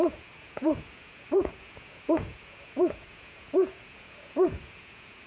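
A voice making a string of short 'hoo' cries, about seven in a row, a little under one a second and a half apart, each rising and falling slightly in pitch, like sobbing.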